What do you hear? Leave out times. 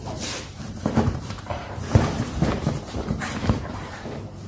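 Cocker spaniel puppy rooting and scrabbling in a plush fabric dog bed.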